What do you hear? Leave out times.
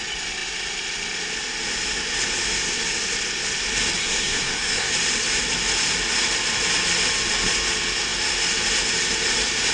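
Onboard sound of a racing kart lapping at speed: its engine running continuously with mechanical clatter from the chassis, a steady, noisy din that hardly changes in level.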